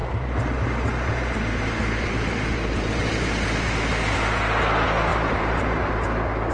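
A wooden roller coaster train, loaded with water-filled test dummies, rumbles along its track on its first test run. The rumble is continuous and swells about four and a half seconds in.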